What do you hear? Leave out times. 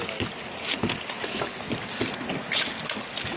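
Water splashing and sloshing alongside a small fishing boat while a hooked queenfish is played at the surface. Wind buffets the microphone, and short knocks and splashes come through irregularly.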